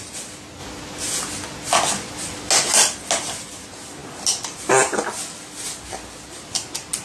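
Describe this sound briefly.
A crow's beak tapping and rummaging in a small plastic cup of dry kibble.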